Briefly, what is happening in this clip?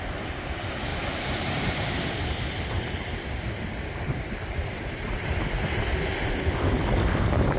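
Sea surf breaking and washing up a coral-rubble beach, swelling and easing in slow surges, with wind buffeting the microphone as a low rumble.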